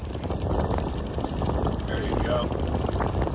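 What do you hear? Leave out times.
Wind buffeting the microphone in a steady, loud low rumble.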